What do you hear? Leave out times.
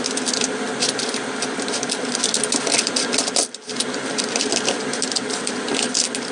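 Plastic dog treat puzzle (Nina Ottosson Dog Brick) being worked by a dog's nose and mouth: hard plastic bricks, bone lids and flaps clattering and knocking, with dry kibble rattling. A quick, irregular run of clicks and knocks over a steady hum.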